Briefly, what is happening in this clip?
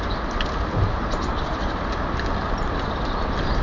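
Steady rushing background noise.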